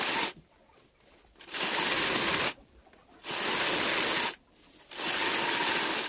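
Sewing machine stitching along the edge of a fabric blouse neck piece, heard faintly in four short runs of about a second each with dead silence between them.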